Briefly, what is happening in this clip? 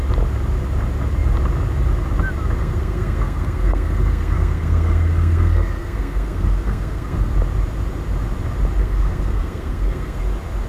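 Yamaha DragStar Classic motorcycle's V-twin engine running while riding along a road.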